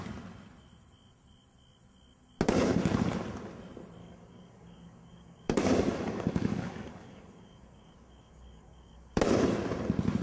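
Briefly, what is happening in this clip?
Brothers Solar Style 12-shot 500 g firework cake firing single shots.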